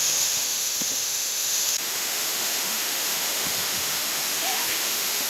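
Rain-swollen stream rushing over rocks and across a path: a steady, even wash of flowing water.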